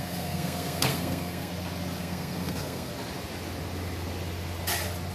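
Steady low mechanical hum of commercial kitchen machinery such as ventilation or refrigeration, with a sharp click about a second in and a short light clatter near the end.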